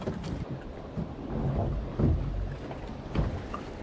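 Wind buffeting the microphone, a low rumble with a few stronger low thumps about two and three and a half seconds in.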